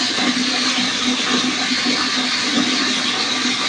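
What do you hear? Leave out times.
Water being poured from a mug into the open end of a washing machine's plastic drain hose to rinse it out: a steady, even pouring and splashing.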